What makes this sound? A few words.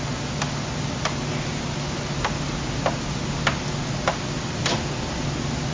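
ticking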